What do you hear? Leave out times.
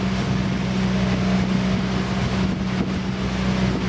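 Banka outrigger boat's small-displacement engine running at a steady drone under way, with wind rushing over the microphone and water hissing along the hull and outriggers.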